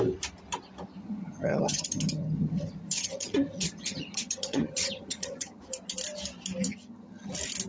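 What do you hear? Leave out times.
Scattered metal clicks, knocks and rattles of hand tools working on the casing and fittings of a gas boiler being stripped for scrap, with a couple of sharper knocks.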